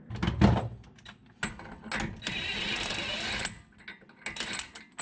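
Metal clinks of hand tools and a socket being handled, then a Ryobi cordless impact wrench runs for about a second with a steady whine, spinning off the freshly loosened front axle castle nut. More clinks follow.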